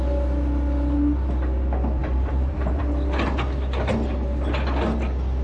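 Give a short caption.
Hitachi Zaxis 110 excavator's diesel engine running steadily under load, heard from the operator's seat, with a hydraulic whine that comes and goes as the boom and arm move the bucket. Irregular clanks and rattles from the machine run throughout.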